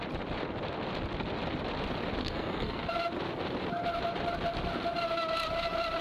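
Bicycle brakes squealing: a steady, mid-pitched howl with overtones starts about two and a half seconds in and lasts about three and a half seconds. Behind it is continuous wind and trail rolling noise.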